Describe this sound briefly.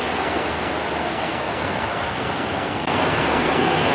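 Ocean surf washing up the beach.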